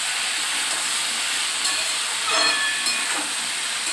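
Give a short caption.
Mixed vegetable curry sizzling in a pan on the stove: a steady frying hiss.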